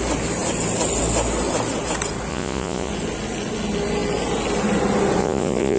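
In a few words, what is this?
hand saw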